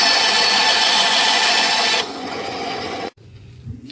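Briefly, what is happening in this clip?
Bench-top band saw cutting a thin merbau strip.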